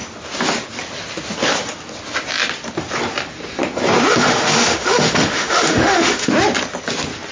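Zipper on a black drum-mic carrying case being pulled open in a run of short, uneven rasping strokes, with the case rubbing and scraping as it is handled. There is a sharp click near the end.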